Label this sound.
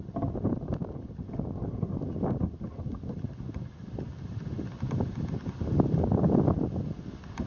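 wind noise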